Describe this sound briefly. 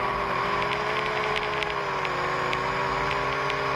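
ZMR250 FPV racing quadcopter's brushless motors and propellers whining, heard from on board, the pitch dipping and climbing several times with the throttle.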